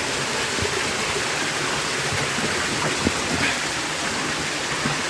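Steady rush of shallow water flowing through a tunnel, with a few faint splashes.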